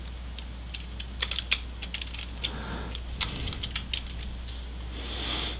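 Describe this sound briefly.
Computer keyboard typing, faint, in short runs of keystrokes with pauses between.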